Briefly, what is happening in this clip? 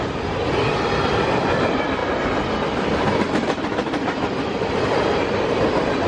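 Freight cars of a long mixed manifest train rolling past at speed.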